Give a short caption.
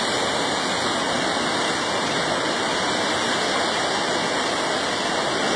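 Ocean surf rushing and churning against a rocky shore, a steady roar of water that swells a little now and then.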